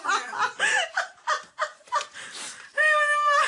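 People laughing and snickering in quick, choppy bursts. About two and a half seconds in there is a held, high-pitched voice sound lasting under a second.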